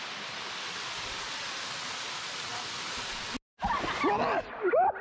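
Waterfall: a steady rush of falling water. It cuts off abruptly about three and a half seconds in, and voices follow.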